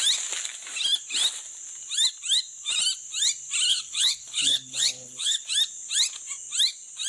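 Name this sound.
bird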